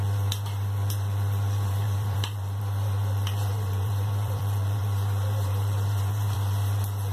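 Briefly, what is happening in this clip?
A loud steady low electrical hum throughout, with scattered sharp clicks of a plastic spoon knocking and scraping against the wok as the thickening gravy is stirred.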